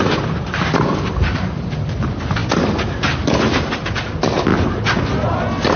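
Tennis rackets striking the ball back and forth in a rally, sharp hits about once a second, heard over a steady background hiss.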